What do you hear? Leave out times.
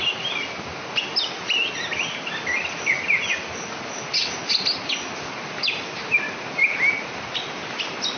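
A caged cucak ijo (greater green leafbird) singing: quick chirps and whistled notes, some sliding up or down, run together in short phrases with brief pauses between them.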